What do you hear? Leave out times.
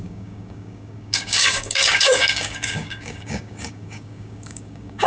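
Small divination shells cast onto a table.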